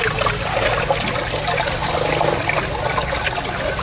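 Water trickling and pouring into a flooded, muddy grave pit, with small splashes and crackles, over a steady low machine hum.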